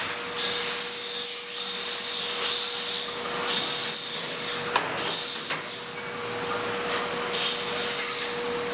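A steady machine hum and whir runs under the handling of a black steel plate as it is lifted and fitted into a barbecue pit's chamber, with metal scraping and one sharp knock about four and a half seconds in.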